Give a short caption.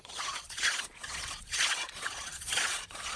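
Hand ice saw cutting through lake ice.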